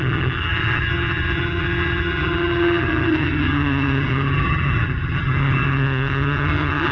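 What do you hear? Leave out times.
Onboard sound of a racing superbike's engine at speed, with a heavy rush of wind on the microphone.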